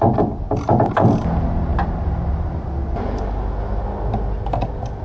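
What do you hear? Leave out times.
Hand work on parts in a car's engine bay.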